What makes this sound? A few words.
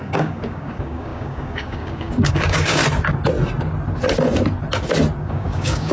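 pouring rice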